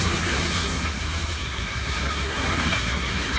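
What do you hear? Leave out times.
Freight train cars rolling past at close range: a steady, loud rumble of steel wheels on rail with clickety-clack over the rail joints, and a high, wavering metallic whine above it.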